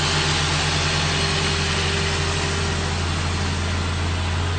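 Hitachi hydraulic excavator's diesel engine running at a steady, unchanging pitch as the machine works its boom and bucket.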